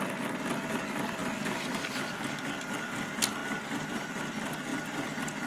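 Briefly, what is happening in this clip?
K'nex motor driving the robot's tape chain and plastic gears, a steady mechanical whirring rattle. With the upper guide piece off the tension wheel, the chain bounces up and down, which makes the running rougher and audible.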